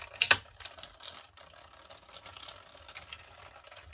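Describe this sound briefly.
Small hand-cranked die-cutting machine being cranked, pulling a plate sandwich with a metal die through its rollers to cut design paper.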